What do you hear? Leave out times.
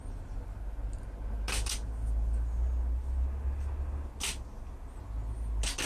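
A cat batting, leaping and biting at a dry autumn leaf on a stem: about seven sharp, brittle crackles and taps scattered through, over a steady low rumble.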